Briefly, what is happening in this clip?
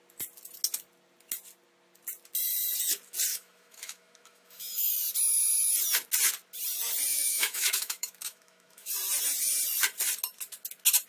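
Aluminium sheet-metal parts and small hardware clinking and tapping as they are handled.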